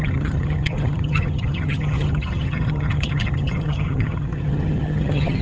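Fishing boat's engine running with a steady low hum, overlaid in the middle by scattered light clicks and ticks from handling a baitcasting rod and reel.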